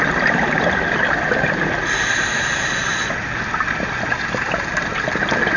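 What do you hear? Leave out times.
Scuba diver breathing through a regulator underwater.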